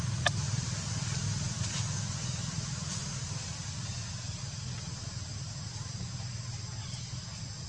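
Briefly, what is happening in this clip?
A steady low rumble of background noise, with an even high hiss above it and a few faint brief sounds.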